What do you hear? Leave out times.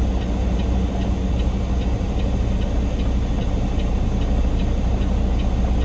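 Semi truck's diesel engine running steadily at low revs.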